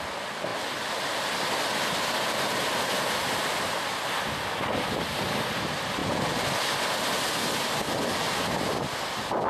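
Choppy lake waves breaking and washing up a sandy beach in strong gusty wind, with wind buffeting the microphone. The surf noise swells and eases in surges, and a rougher gust hits near the end.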